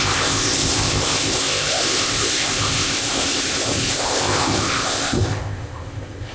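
Kitchen tap running into the sink while a bowl is washed out, then shut off suddenly about five seconds in. A couple of faint clicks follow.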